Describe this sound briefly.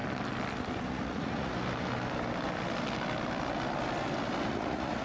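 Bell AH-1 Cobra and UH-1 Huey helicopters flying low past, their two-bladed rotors and turbine engines running loud and steady.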